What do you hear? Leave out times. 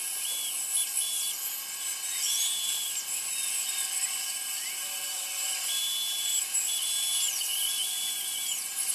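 Bench-top band saw running and cutting through a thick glued-up block of cedar and white pine, a steady high-pitched whir with a higher note that comes and goes as the blade works the curved cut.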